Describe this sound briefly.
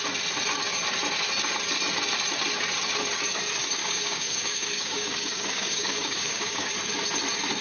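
Coinstar coin-counting machine taking in a steady stream of copper euro cent coins pushed by hand into its tray: a continuous, dense jingling clatter of small coins as the machine counts them.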